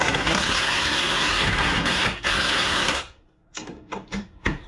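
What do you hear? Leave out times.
Ozito cordless impact driver driving 14-gauge screws into a wall panel: four runs of rapid hammering.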